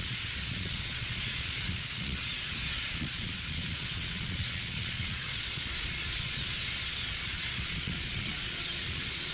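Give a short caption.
A large flock of birds perched in bare trees, many calling at once in a loud, dense chatter of high squeaks and chirps, with a low rumble underneath.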